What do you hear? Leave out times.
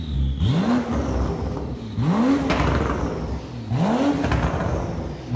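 Porsche 911 Turbo S twin-turbo 3.8-litre flat-six, tuned to about 730 hp, revved hard in neutral through its exhaust. It gives about six quick blips, each rising sharply and falling away.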